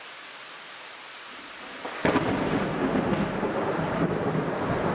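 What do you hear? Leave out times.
Steady rain hiss.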